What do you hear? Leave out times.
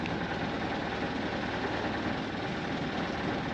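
Telehandler's diesel engine running steadily as the machine lifts and moves a heavy load.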